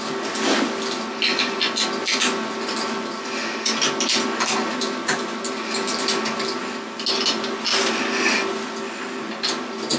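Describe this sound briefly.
Small metallic clicks and taps of a hex key and steel parts being handled while the compound slide of a Boxford lathe is unscrewed, irregular and scattered, over a faint steady hum.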